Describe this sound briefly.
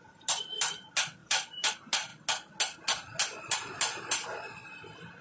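Rapid light hammer taps on a steel punch, driving a rivet out of a Samsung washing-machine spin motor's casing. A run of about a dozen taps, a pause.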